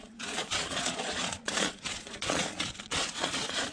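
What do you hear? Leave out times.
Small pebbles of washed sapphire gravel rattling and scraping across a metal sorting table as hands sweep and spread them, in uneven bursts with short pauses.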